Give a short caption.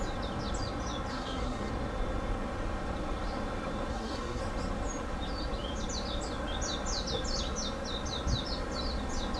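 Small birds calling in four bursts of rapid, high chirping trills, over a steady low rumble and hum.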